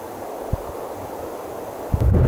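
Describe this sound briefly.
Outdoor wind, with gusts rumbling against the microphone.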